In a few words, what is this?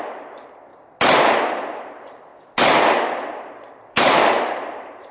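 pistol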